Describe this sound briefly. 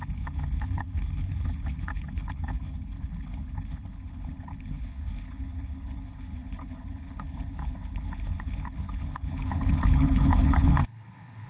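Low road rumble with frequent small rattles and knocks from a boat trailer being towed, heard close to its wheel.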